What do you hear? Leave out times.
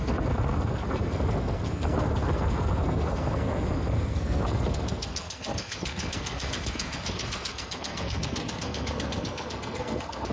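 Veteran car running along a road: a steady engine and road rumble.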